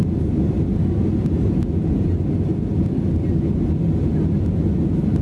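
Steady low roar inside the cabin of an Airbus A320 in flight: engine and airflow noise, heard from a window seat over the wing.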